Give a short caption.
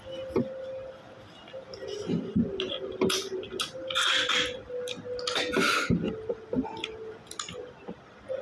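Close-up eating sounds of bisukol snails in their shells being sucked out and eaten: irregular sharp slurps, shell clicks and chewing.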